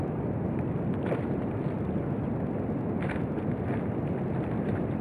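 Wind buffeting the microphone: a dense low rumble that drowns out the rush of the river.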